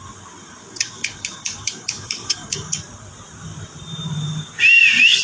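Rose-ringed (Indian ringneck) parakeet giving a quick run of about ten short sharp chirps, then, about five seconds in, a loud whistled call that bends up and down in pitch.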